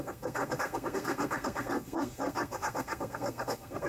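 A coin scraping the scratch-off coating from a paper lottery scratch card in quick, quiet back-and-forth strokes, about six a second, with one harder stroke a little after two seconds in.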